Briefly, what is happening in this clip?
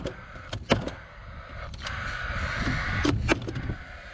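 Paslode cordless framing nailer driving nails through a plywood gusset into the truss lumber: about ten sharp shots at irregular intervals.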